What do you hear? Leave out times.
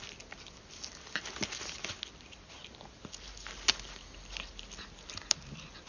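Domestic cat eating a dead pigeon, chewing and biting at the raw flesh, with irregular sharp clicks.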